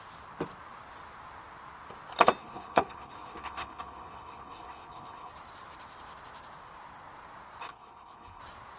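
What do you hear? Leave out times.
A paper towel rubbing oil onto the steel blade of a hand-forged herb chopper, over a steady background hiss. A few sharp knocks on the wooden table stand out.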